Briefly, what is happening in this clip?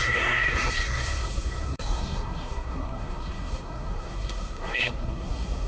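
Stray domestic cat meowing.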